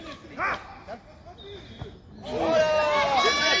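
Male footballers crying out and shouting together, loud and overlapping, starting about two and a half seconds in after a single short exclamation. The cries are a reaction to a player going down on the pitch.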